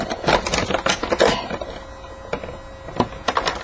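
Clear plastic bag crinkling and crackling as it is handled, with a dense run of sharp crackles in the first second and a half, then scattered crackles.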